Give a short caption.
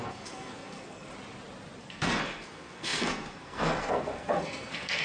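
A tall casement window being unlatched and pushed open.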